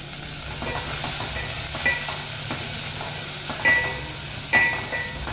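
Sliced shallots, chillies and curry leaves sizzling in hot oil in a stainless-steel pot, stirred with a wooden spatula that scrapes against the pot. A short louder burst comes right at the start.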